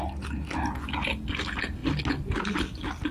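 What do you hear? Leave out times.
Close-miked crunching and chewing of a crisp fried pork cutlet (donkatsu), the breading crackling with each bite.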